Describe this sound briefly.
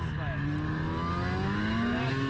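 2005 two-stroke snowmobile engine running under way, its revs rising and falling again and again as the throttle is worked.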